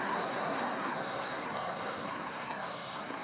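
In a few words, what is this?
tram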